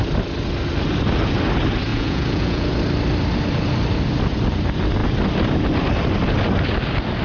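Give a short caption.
Racing vehicles' engines running and revving, their pitch rising and falling as they pass, over a steady din of engine noise.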